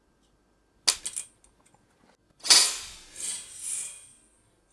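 Heatsink cooler of a Radeon RX 580 graphics card being pulled off the board: a few sharp clicks about a second in, then a loud sudden snap near the middle that trails off over about two seconds as it comes free. The cooler was held well stuck by old, hardened thermal paste.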